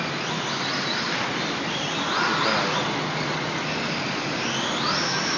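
Kyosho DRX electric RC drift car's motor whining faintly, its pitch rising and falling as the throttle is worked, with a clear rise about four and a half seconds in that then holds. Over a steady hiss.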